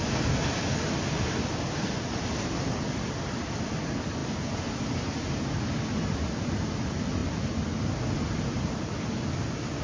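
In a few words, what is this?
surf and wind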